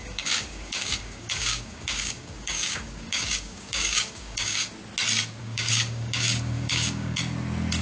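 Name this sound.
knife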